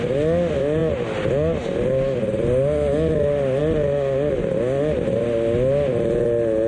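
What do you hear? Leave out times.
Racing boat engine running at high revs, its pitch repeatedly swinging up and down as the throttle and load change.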